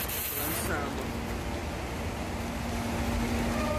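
Train-platform background noise: a steady low rumble with a steady hum running under it, and a brief loud hiss about a quarter of a second in. Faint voices in the background.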